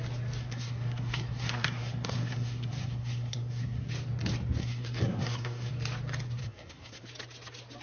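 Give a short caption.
Paper banknotes rustling and flicking as a stack of bills is sorted by hand, over a steady low hum.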